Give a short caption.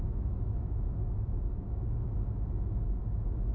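Steady low rumble of road and engine noise heard inside a car cruising at freeway speed.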